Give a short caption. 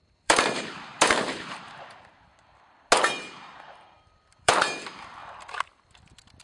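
Four gunshots, two close together early on.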